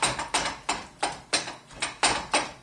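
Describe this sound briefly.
Avocado being mashed by hand with a ground beef masher in a glass bowl.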